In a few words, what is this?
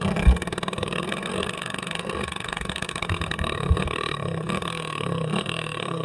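kart engine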